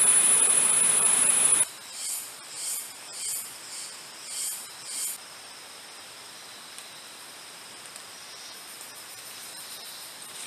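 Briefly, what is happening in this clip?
Forest insects calling.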